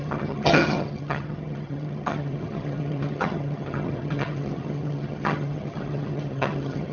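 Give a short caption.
Indesit IDC8T3 condenser tumble dryer running: a steady hum of the motor and drum, with irregular knocks and clicks from the tumbling load.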